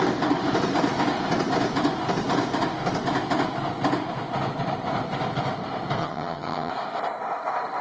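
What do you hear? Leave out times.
Six-car electric local train passing, a 701 series four-car set coupled to a two-car E721 series set, its wheels clattering over the rails in a dense run of clicks.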